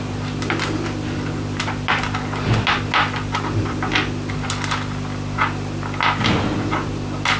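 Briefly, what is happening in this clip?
Irregular small clicks and taps of wet rough opal pieces being handled, picked up and set down again by hand, some in quick clusters, over a steady low hum.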